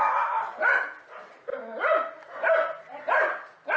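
Dogs barking at a snake they are attacking: about six sharp barks in quick succession, one every half-second or so.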